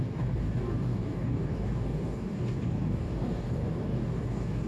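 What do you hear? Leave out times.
Steady low mechanical rumble with a constant hum. A few faint short squeaks and clicks come through it now and then.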